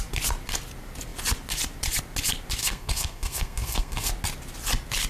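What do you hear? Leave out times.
A deck of divination cards being shuffled by hand.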